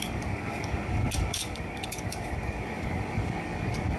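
A few sharp, irregular clicks and taps from a plastic box cutter being handled and set against the foil seal of a plastic capsule bottle, over a steady background noise.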